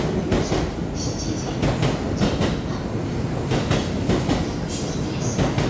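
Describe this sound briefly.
Tokyo Metro 15000-series electric commuter train pulling out and gathering speed past the platform, its wheels clicking in a steady clatter over the rail joints.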